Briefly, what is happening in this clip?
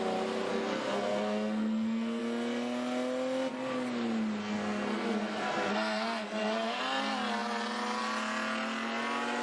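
BMW E30 race car's straight-six engine at racing revs, heard from inside the cabin. It climbs in pitch under throttle and drops back sharply at each gear change or braking zone, several times over.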